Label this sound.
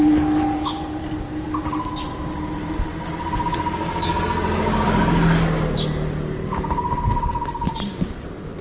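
car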